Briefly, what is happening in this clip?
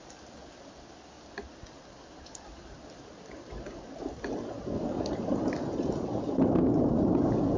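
Thunder rolling over steady rain.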